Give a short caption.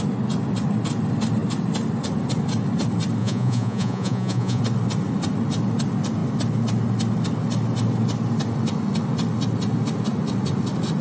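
Ground fountain firework spraying sparks.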